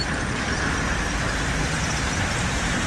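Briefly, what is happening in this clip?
Mercedes-Benz Arocs three-axle tipper truck dumping a load of crushed rubble and gravel from its raised body.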